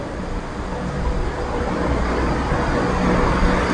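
Road traffic noise: a steady low rumble that slowly grows louder.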